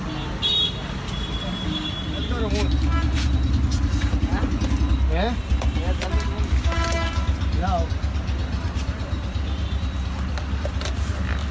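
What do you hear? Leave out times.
Busy roadside street ambience: a steady low rumble of traffic and engines, with short car-horn toots and people's voices.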